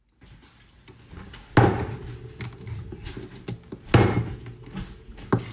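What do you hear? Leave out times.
Crunchy pork skin being chewed.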